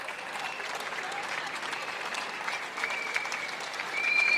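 Crowd applauding, many hands clapping, with several long, steady whistles at different pitches over the clapping; the loudest whistle comes shortly before the end.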